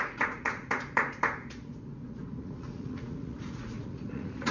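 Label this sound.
applause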